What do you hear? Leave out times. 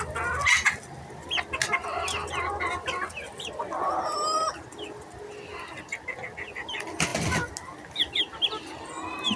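Chickens clucking and calling faintly, many short quick calls scattered throughout, with three sharp knocks spaced apart.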